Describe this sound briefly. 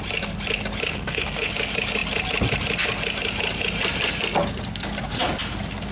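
Airsoft electric guns firing on full auto.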